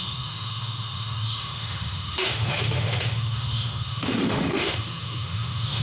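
Kitchen utensils clattering against a steel cooking pot: a few quick knocks about two to three seconds in, then a louder clatter around four seconds in, over a steady low hum.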